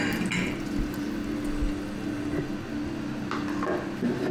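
A metal pan lid clanks and rings as it is set down at the start. Then a stainless pan of green peas simmers gently in stock, with a couple of light spoon clicks near the end.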